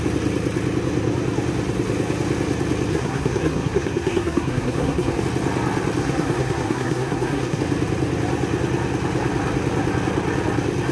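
Engine-driven concrete mixer running steadily while it mixes a load of sand, gravel and cement.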